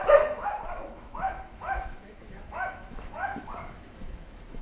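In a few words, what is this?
dog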